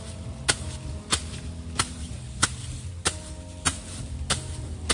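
A jumbo-sized steel sickle (arit) hacking into a heap of dry rice straw, nine sharp chopping strokes at an even pace of about one every two-thirds of a second.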